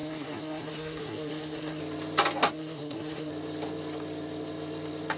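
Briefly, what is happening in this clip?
Metal clanks, knocks and rattles of lawn equipment being handled and loaded onto a utility trailer.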